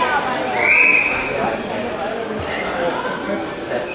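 Men's voices calling out in a large sports hall, with one loud, high shout about a second in.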